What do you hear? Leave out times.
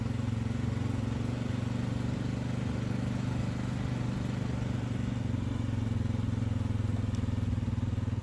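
Four-wheeler (ATV) engine running steadily as it rides along a snowy trail.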